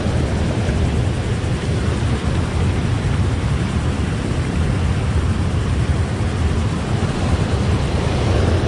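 Steady rushing noise of a small waterfall, with wind rumbling on the microphone.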